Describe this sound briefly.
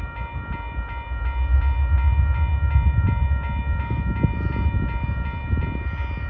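Level crossing warning bell ringing steadily as a coal train approaches.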